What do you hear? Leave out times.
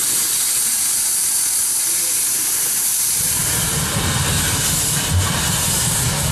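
Narrow-gauge steam locomotive.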